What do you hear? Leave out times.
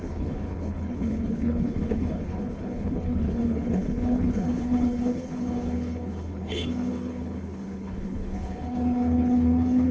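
Caterpillar 320 GC excavator's diesel engine running steadily under load as its bucket pushes a bulldozer stuck in mud.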